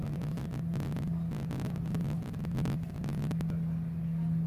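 Moving passenger train heard from inside the carriage: a steady low hum, with a fast clatter of clicks and knocks over the first three and a half seconds, after which the hum runs on alone.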